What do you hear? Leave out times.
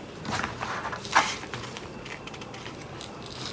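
Sheets of watercolour paper being handled, giving a series of soft rustles and brushing scrapes.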